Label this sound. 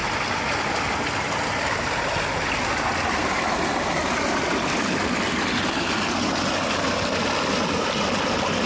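tubewell water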